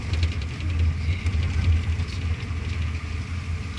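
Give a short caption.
Vehicle engine running with a steady low drone under the rumble of tyres on a dirt road, heard inside the cabin.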